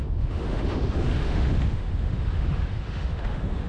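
Wind buffeting the microphone of a skier's action camera during a downhill run, with the skis hissing over the snow.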